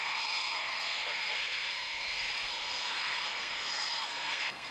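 Eurofighter Typhoon's twin EJ200 turbofans running at taxi power: a steady rushing jet noise with a high, unchanging whine on top. The sound drops abruptly to a lower level near the end.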